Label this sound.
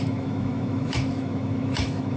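knife chopping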